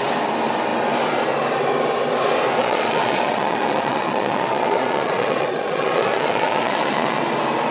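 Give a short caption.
Hand-held propane gas torch burning steadily, a constant rushing flame noise as it heats a shrink-on sleeve on a timber post.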